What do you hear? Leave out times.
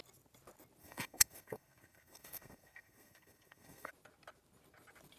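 Sped-up time-lapse sound of a 20-ton hydraulic shop press being assembled: a rapid, irregular patter of small clicks, clinks and rustles from steel parts, tools and paper being handled.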